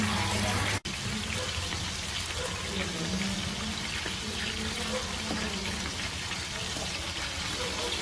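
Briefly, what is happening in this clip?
Tuna steaks sizzling in hot oil in a frying pan: a steady hiss and crackle of frying.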